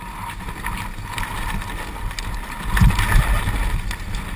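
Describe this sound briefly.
Downhill mountain bike rolling fast over a dirt and rock trail: steady wind rush and rumble on the action-camera microphone, with the rattle of the bike over rough ground and scattered knocks from hits on rocks.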